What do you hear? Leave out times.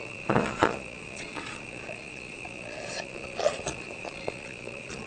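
A man eating spicy duck blood from a hotpot: a few short bursts of slurping and chewing.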